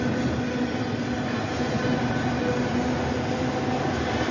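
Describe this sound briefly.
Enclosed autorack cars of a CN freight train rolling past close by, their steel wheels on the rail making a loud, steady rumble with a steady droning tone running through it.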